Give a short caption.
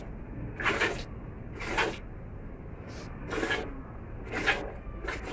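Cow being milked by hand.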